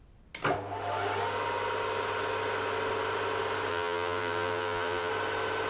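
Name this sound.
lathe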